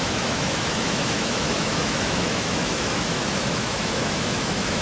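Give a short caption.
Large waterfall plunging into its pool: a loud, steady rush of falling water.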